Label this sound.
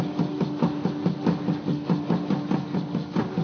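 drum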